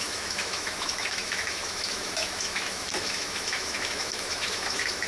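Kuttu (buckwheat flour) pakoras deep-frying in hot refined oil: steady sizzling with scattered crackles and a few louder pops.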